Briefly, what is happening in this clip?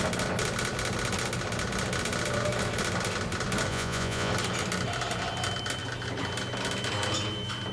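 Kone-modernized high-rise elevator descending at speed.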